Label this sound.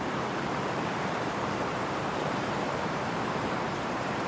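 water cascade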